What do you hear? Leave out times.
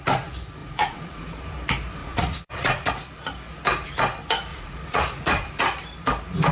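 Pestle pounding in a small metal mortar.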